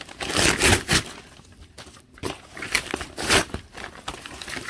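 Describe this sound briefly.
Paper being torn and crumpled by hand in irregular bursts, with a few sharp, loud rips.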